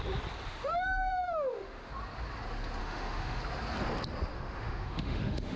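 Water rushing and splashing down a water slide as the rider slides through the flume. About a second in there is one high, drawn-out voice call that rises and falls.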